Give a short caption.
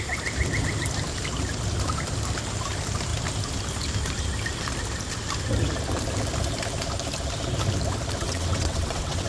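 Small paludarium waterfall trickling and splashing steadily.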